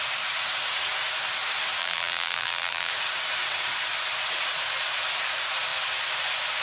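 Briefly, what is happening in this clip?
Minced beef and onion sizzling steadily in a wok.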